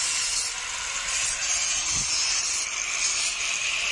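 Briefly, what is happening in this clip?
A power tool cutting or grinding metal, running continuously with a faint motor tone that sags and recovers as it bites.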